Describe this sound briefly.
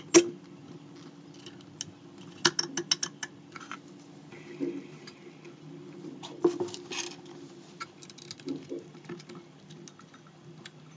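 Scattered clicks, taps and light knocks of small metal parts and plywood being handled while a table-saw shaft, coupler and blade are fitted and tightened with a hex key, over a faint steady low hum.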